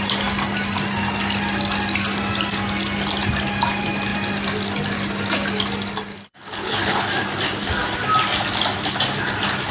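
Small tabletop cement waterfall fountain running: water trickling and splashing down its stepped cascades into the pool. A steady low hum sits under it until the sound drops out briefly about six seconds in; after that the water continues without the hum.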